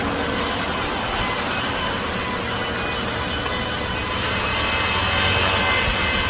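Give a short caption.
Blade 200 SRX electric RC helicopter in flight: the whine of its motor and the hum of its spinning rotor blades.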